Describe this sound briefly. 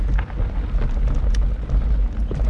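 Wind buffeting the microphone on a moving mountain bike: a steady low rumble, with rattles and clicks from the bike running over rough ground.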